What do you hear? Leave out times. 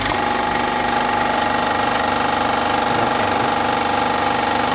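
Portable Japanese high-pressure air compressor running steadily after switching on, its motor and pump pumping up the tank.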